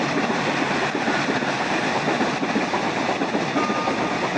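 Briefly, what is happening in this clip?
KRL electric commuter train passing close by.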